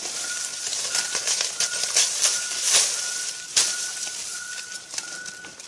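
A bird repeating one short, level whistled note about every two-thirds of a second, over a high hiss of forest insects. Leaves rustle and there are a few sharp clicks of twigs, the loudest about three and a half seconds in.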